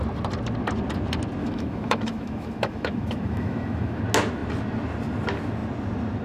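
Scattered clicks and knocks of a ratchet and socket backing out screws and of a plastic air-filter cover being worked loose on a lawn mower engine, with one sharper knock a little past the middle. A steady low rumble runs underneath.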